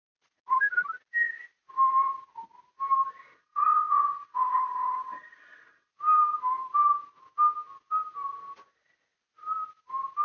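A woman whistling a tune: a run of short, separate notes with small gaps between phrases, starting about half a second in.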